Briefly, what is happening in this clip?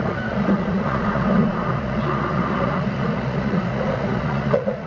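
Kintetsu 9020 series electric train (Mitsubishi electrical equipment) running between stations, heard inside the car: a steady rumble of wheels on rail under a continuous low motor hum.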